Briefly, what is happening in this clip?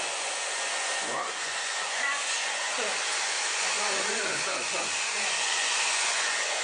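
Handheld hair dryer running steadily, a constant rushing of air with a faint steady whine, blowing across wet acrylic pour paint.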